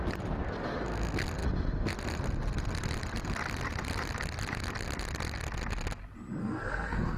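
Dynam DC-3 foam RC model landing and rolling through dry grass: rattling and crackling of the airframe with wind noise, and a sharp knock about a second in. The noise cuts out suddenly near the end, then an electric motor whine rises in pitch.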